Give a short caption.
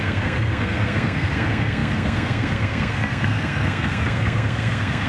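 Florida East Coast Railway intermodal freight train of double-stack container well cars passing: a loud, steady rumble and rattle of steel wheels on rail that doesn't let up.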